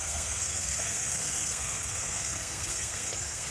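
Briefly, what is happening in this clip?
Masala gravy simmering in an aluminium pot, a steady bubbling hiss.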